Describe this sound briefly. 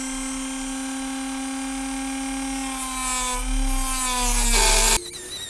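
Hand-held Dremel rotary tool with a small cutting disc cutting freehand through a sheet-metal lathe panel about 1.6 mm thick.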